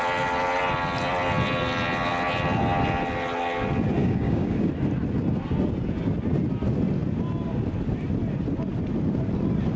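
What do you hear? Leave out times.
Several racing tunnel boats' two-stroke outboard engines running at full throttle: overlapping high-pitched whines that shift in pitch as the boats pass.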